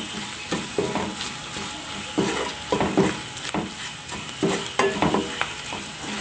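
Wooden spatula stirring and scraping an onion-and-spice masala frying in oil in a non-stick kadai, in irregular strokes over a steady sizzle.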